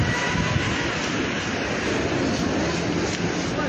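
Heavy rain falling on a wet street: a steady, even rushing noise with no breaks.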